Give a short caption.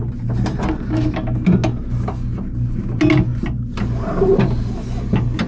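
Scattered light clicks, taps and a brief scrape of the fan light's plastic light panel against its metal housing and bracket as it is hooked back on and set in place, over a steady low hum.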